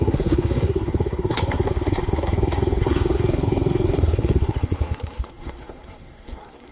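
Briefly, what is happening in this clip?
Honda CRF70 pit bike's small four-stroke single running steadily at low speed.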